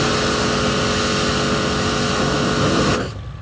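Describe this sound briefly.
Electric pressure washer running: a steady motor hum under the hiss of the water jet spraying onto the boat's deck.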